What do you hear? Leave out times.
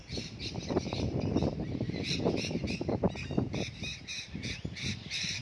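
Birds calling in the background, among them crows cawing. Under them come intermittent scraping and rustling from hands working food in a bowl and on plastic cling wrap.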